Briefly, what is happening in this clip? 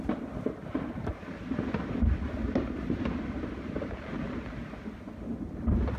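Fireworks going off around the neighbourhood: a continual run of bangs and pops over a low rumble.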